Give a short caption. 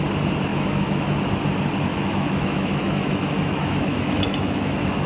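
Steady mechanical hum with a low drone of several steady tones, the shop's background.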